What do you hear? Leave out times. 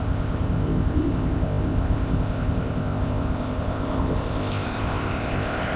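An engine idling steadily with a low hum.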